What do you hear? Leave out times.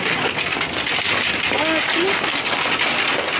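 Loud, busy running of a group of children over a dirt alley: many scuffing footsteps and voices.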